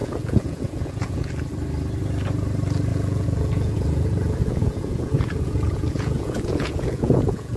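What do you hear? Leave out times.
Low, steady rumble of wind on the microphone, with a few light knocks scattered through it.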